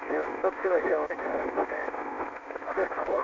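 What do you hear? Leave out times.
Voices talking over a narrow-band space-to-ground radio link, with hiss: spacewalk radio chatter from the astronauts.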